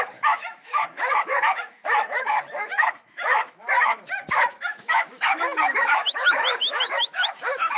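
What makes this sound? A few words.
dog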